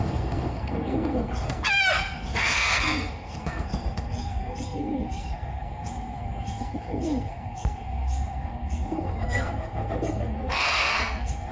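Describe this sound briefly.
A flock of corellas flapping and calling on power lines.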